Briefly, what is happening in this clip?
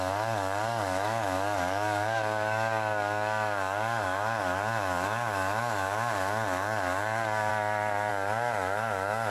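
Old chainsaw running at full throttle, ripping a damar log lengthwise, its engine pitch wavering up and down as it works under load in the cut.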